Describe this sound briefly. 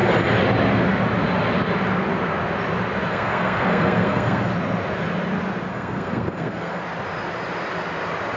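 Cessna Citation CJ2+ business jet's twin Williams FJ44 turbofan engines at takeoff power as it lifts off and climbs away.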